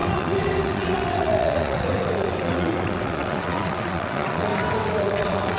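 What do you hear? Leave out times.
Men shouting and calling out across an empty football stadium.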